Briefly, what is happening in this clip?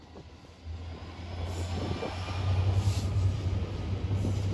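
Freight locomotive sounding its two-tone horn: a short high note.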